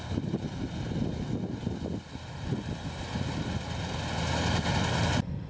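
New Holland combine harvester running as it cuts wheat, a steady mechanical drone with rumble and a high whine that grows louder as the machine comes closer. About five seconds in it cuts off suddenly, leaving a thinner wind-like noise.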